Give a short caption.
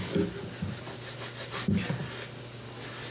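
A few faint, brief scrapes and creaks as a thin blade is worked under an acoustic guitar's fingerboard extension through glue that heat has softened.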